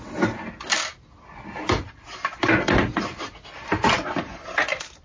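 Irregular clicks, knocks and rubbing as the hard plastic housing of a Makita DCF203 cordless fan is shifted and handled on a metal workbench, about ten sharp knocks scattered over a few seconds.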